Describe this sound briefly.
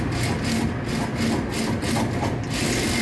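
Hand sliding and smoothing layers of fabric across the sewing table.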